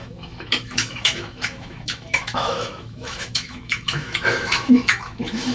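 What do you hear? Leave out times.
Wet squelches and small clicks of fingers handling juicy canned whole peppers and pulling off their tops.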